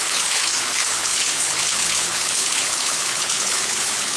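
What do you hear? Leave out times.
Steady rain falling on paved ground, with many close drops ticking sharply through the even hiss.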